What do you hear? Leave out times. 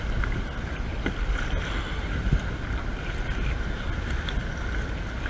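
Kayak being paddled through choppy surf: a steady wash of water splashing and sloshing against the hull and paddle.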